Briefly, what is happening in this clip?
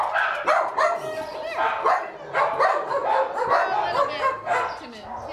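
Several shelter dogs barking and yipping from their kennels, the barks overlapping with no break.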